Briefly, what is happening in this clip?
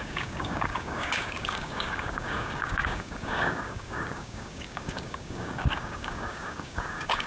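Hands being washed with water and soap over a plastic basin.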